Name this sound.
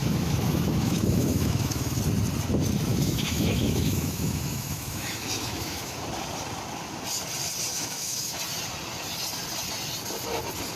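vehicle engine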